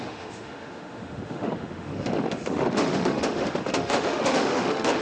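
Aerial fireworks: a steady hiss at first, then, from about two seconds in, a thickening stream of sharp crackling pops that grows louder.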